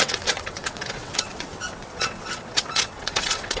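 Crinkling and crackling of a bag of fried onions being handled and opened, an irregular run of crisp rustles, with a spoken word right at the end.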